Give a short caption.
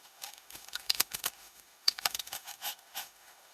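Paintbrush scrubbing and dabbing thickened liquid silicone rubber over a sculpted mould, in bursts of short scratchy strokes, working out trapped air bubbles.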